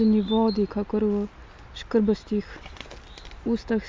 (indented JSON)
{
  "title": "little island, river drava, melje - walking, reading poem",
  "date": "2014-04-06 14:20:00",
  "description": "fragment from a reading session, poem Smetišče (Dubrište) by Danilo Kiš\nthis small area of land is sometimes an island, sometimes not, depends on the waters; here are all kind of textile and plastic pieces, hanging on branches, mostly of poplar trees and old willows, so it is a nice place to walk and read a poem from Danilo Kiš, ”Rubbish Dump\"",
  "latitude": "46.56",
  "longitude": "15.68",
  "altitude": "247",
  "timezone": "Europe/Ljubljana"
}